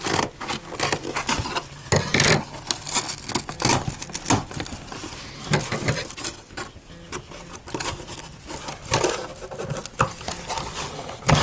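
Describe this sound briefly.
Scissors cutting through a cardboard box: a series of sharp, irregular snips and crunches, coming in clusters with short pauses between.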